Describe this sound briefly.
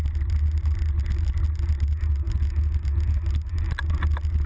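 Wind buffeting and trail vibration on a handlebar-mounted GoPro on a mountain bike going downhill: a steady low rumble.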